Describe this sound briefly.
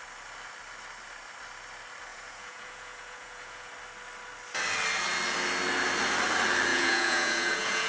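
Craftsman circular saw cutting a strip off the edge of a door.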